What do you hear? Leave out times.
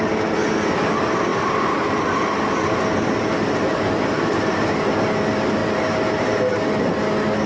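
Tokyu 8500 series electric train running, heard from its motorized lead car: steady traction-motor and gear hum over the noise of the wheels on the rails, with a faint high whine that wavers slightly.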